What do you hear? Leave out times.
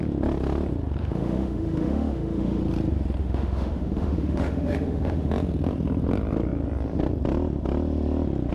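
Yamaha Raptor 700R quad's single-cylinder engine with an aftermarket exhaust, ridden hard on a rough trail: the revs climb and drop again and again through the gears, with clatter and rattling from the machine over the bumps.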